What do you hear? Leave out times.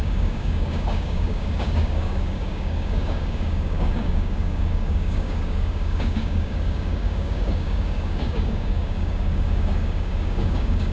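Inside the cabin of a diesel railcar running steadily uphill at about 40 km/h. Its Nissan Diesel PE6HT03 six-cylinder engine drones under load on the climb, with rolling noise and occasional faint clicks from the wheels on the track.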